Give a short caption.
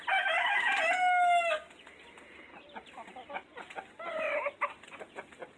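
Backyard chickens calling, with a rooster crowing in drawn-out calls.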